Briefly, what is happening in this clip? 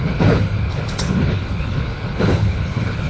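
Train running on rails: a steady low rumble with irregular sharp knocks, some in quick pairs.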